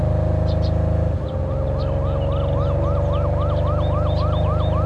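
Sports car engine running steadily at speed. About a second in, a police car siren joins in a fast yelp of about four rising sweeps a second.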